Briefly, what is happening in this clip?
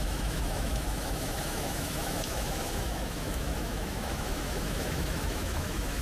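Ground-nozzle fountain jets spraying water, a steady rush of noise with a low rumble underneath.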